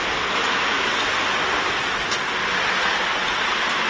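A steady, even rushing hiss at a constant level, with no distinct events in it.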